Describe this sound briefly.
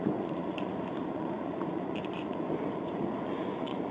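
Steady noise on a police dashcam recording system's microphone.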